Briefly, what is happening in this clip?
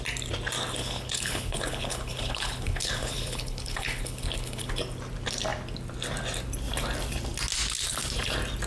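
Close-miked eating sounds: chewing and biting with many small wet clicks over a steady low hum, and a few sharp knocks.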